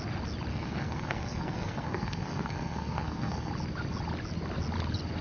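Steady low rumble of outdoor background noise, with faint, scattered high chirps and ticks.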